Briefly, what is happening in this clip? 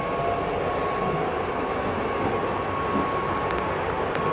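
Cabin noise of a KRL electric commuter train under way: a steady rumble of running and rail noise with a thin, steady whine over it.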